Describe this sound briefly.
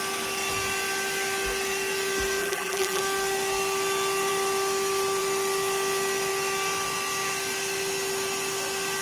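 Vacuum cleaner running steadily: a constant motor whine over a rushing hiss.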